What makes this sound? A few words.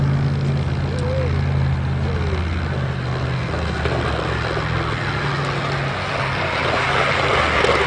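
engine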